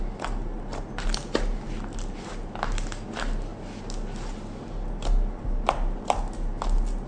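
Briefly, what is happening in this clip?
Thick homemade slime mixed with fake snow and kinetic sand, kneaded and pressed by hand: irregular small crackles and squishes.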